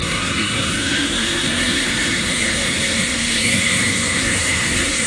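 Baxi Fortech gas boiler running loud with a whistle over a steady hum and hiss. The whistle rises in pitch over the first few seconds, then holds. The owner puts it down to scale in the heat exchanger causing cavitation, or possibly a faulty three-way valve.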